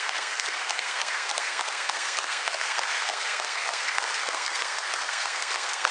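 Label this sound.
applause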